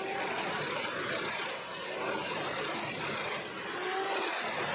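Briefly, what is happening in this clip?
Spiked steel roller of a wood-processing machine turning against a log: a loud, steady grinding noise with short squeaks now and then.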